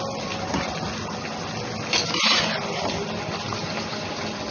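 Minced-meat and yogurt gravy simmering and sizzling steadily in a pot on a high flame as chana dal is tipped into it, with a brief louder scrape about two seconds in.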